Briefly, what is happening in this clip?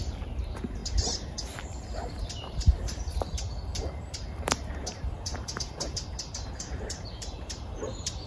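Woodland birds singing.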